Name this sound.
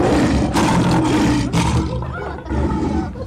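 lion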